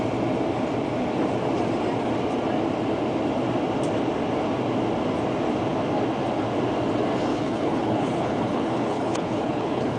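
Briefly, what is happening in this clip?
Steady drone of jet engines and rushing air inside the passenger cabin of a WestJet Boeing 737 airliner descending on approach to landing.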